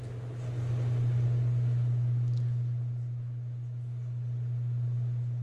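A steady low-pitched hum, swelling a little about a second in and easing slightly toward the end.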